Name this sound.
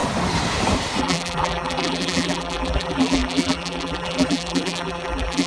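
freight train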